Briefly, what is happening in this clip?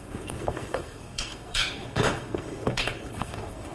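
Mostly quiet, with several light, separate clicks and clinks of metal suspension parts being handled as a cross shaft is fitted between snowmobile suspension rails.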